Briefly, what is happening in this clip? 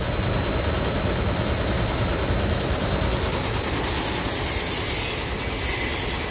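Cooling tower's centrifugal blower fans running, with a steady low rumble from the shaking unit. The shake points to more than worn shaft bearings: out-of-balance blower wheels.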